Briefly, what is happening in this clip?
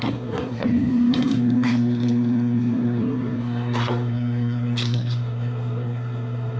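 A few sharp clicks.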